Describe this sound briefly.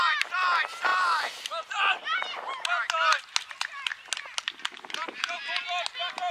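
Voices calling out across an open sports field during a youth soccer game: short shouts from players and spectators, none close enough to make out words.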